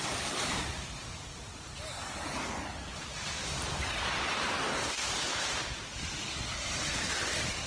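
Small Gulf waves breaking and washing up the sand in slow swells, loudest about four and a half seconds in, with wind rumbling on the microphone throughout.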